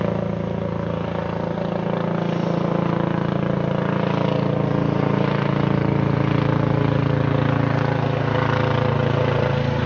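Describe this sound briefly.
Low-flying helicopter overhead.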